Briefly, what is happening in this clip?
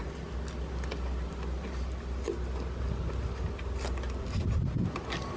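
Plastic clicks and knocks from a flat-screen TV's small speaker and its connector being unplugged and handled.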